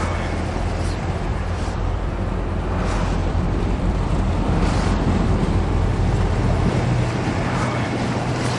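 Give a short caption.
Boat motor running steadily while water rushes past the hull and wind buffets the microphone.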